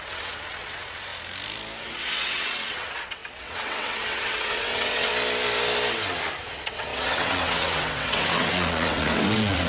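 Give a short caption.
Apache 4x4 quad bike engine revving up and falling back again and again as it is driven through deep snow, with a steady hiss underneath.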